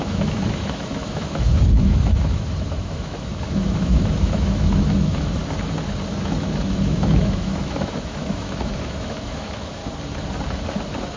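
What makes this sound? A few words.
thunderstorm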